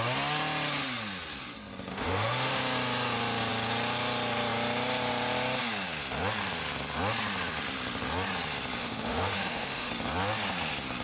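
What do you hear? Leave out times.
Petrol hedge trimmer's small two-stroke engine running at high revs.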